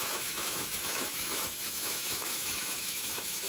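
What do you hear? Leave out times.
Thin plastic bag crinkling and rustling as hands knead sliced chicken breast inside it with its marinade and potato starch.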